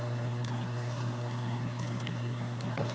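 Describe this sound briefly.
Spoon stirring tzatziki in a bowl: faint soft squishes and light clicks.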